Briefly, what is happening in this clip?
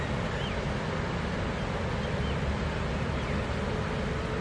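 Shallow river water rushing over rocks.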